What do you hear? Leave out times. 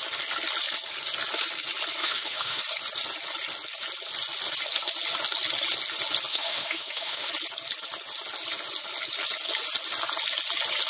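Ragi-flour and masala-coated fish frying in hot oil in a pan: a steady sizzle with fine crackling.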